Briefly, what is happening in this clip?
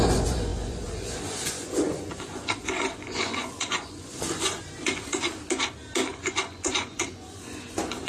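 Hand-tool and parts handling during electrical repair work.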